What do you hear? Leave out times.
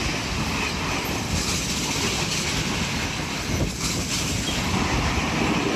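Freight train hauled by an E652 electric locomotive passing close by on the platform track.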